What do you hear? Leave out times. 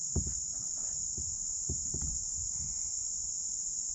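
Steady, unbroken high-pitched drone of an insect chorus from the riverbank trees. A few soft knocks and splashes from kayak paddling come through now and then.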